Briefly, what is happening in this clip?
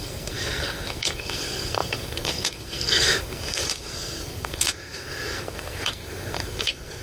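Flint arrowhead being pressure-flaked with an antler tine.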